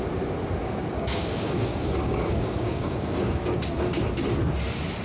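Commuter train's sliding passenger doors closing: a sudden loud hiss of air from the door engine about a second in, then a few knocks as the door leaves slide together and shut, over the low rumble of the stopped train.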